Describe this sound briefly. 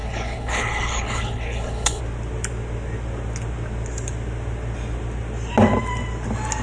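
An opened cardboard Pringles can being handled.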